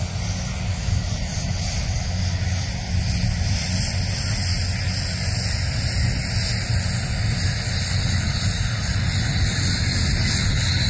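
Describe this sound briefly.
Distant drone of a SAAB B17A's single radial piston engine and propeller as the aircraft flies a circuit overhead.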